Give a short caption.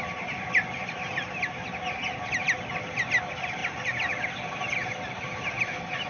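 A large flock of three-week-old broiler chickens peeping and chirping without pause, many short high calls overlapping, over a steady hum.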